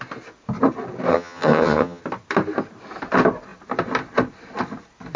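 A plastic battery box cover being handled and fitted down over a boat's leisure battery: a run of knocks, scrapes and rubbing, loudest about one and a half seconds in and again about three seconds in.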